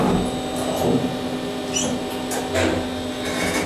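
Schindler Eurolift traction elevator car doors sliding shut, with a knock shortly after the start, then a low steady hum inside the car with a few faint clicks.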